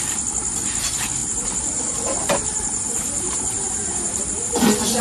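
Crickets chirring steadily in a high, even drone, with a faint click in the middle and a couple of louder knocks near the end.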